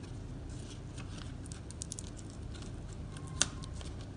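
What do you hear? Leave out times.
Packaging being opened by hand: paper and plastic tearing and crinkling, with scattered sharp clicks.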